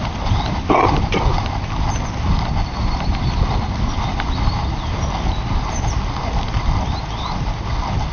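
Belgian Malinois moving over grass, its footfalls and body jolts coming through as uneven thudding and rustle on a camera strapped to its back. One short, louder sound stands out about a second in.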